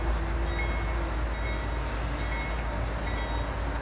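CSX freight train led by GE diesel locomotives running, a steady low rumble with faint high tones recurring about once a second.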